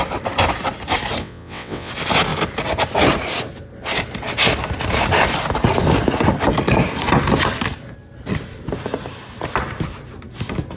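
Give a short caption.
Hands handling cardboard packaging and paper: flaps of a corrugated shipping box and a stiff card envelope rustling, scraping and tapping in irregular bursts, with a few short pauses.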